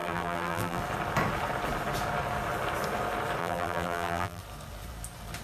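A saucepan of macaroni and diced potato boiling hard in stock, with a steady bubbling. About four and a half seconds in it drops suddenly to a much quieter bubbling, the water almost boiled away.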